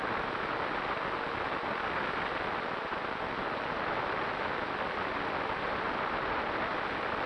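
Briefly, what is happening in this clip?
Airflow and propeller noise heard on the onboard camera of a radio-controlled Cessna 188 model plane in flight: a loud, steady rush of wind over the microphone with the motor and propeller, and a faint steady tone running underneath.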